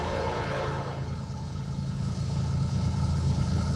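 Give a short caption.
Diesel freight locomotives sounding their multi-note air horns in several long blasts, over the steady low rumble of the engines and rolling train.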